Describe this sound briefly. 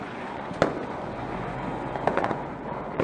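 Firecrackers and fireworks going off all around: a dense, continuous crackle broken by many sharp, loud bangs at uneven intervals.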